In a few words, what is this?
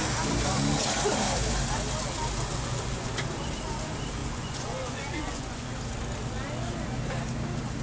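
car engine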